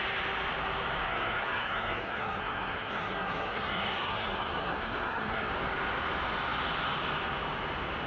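The Airbus A330-300's twin Rolls-Royce Trent 700 turbofans run at low taxi thrust as the airliner turns. It is a steady jet whine with a few held tones, and a hiss that swells and fades slowly as the engines swing toward and away.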